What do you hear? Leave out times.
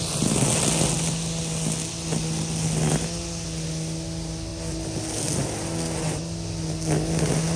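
EGO Power+ battery string trimmer running in three bursts, its motor whining steadily and the line whirring through weeds and grass, with scattered ticks.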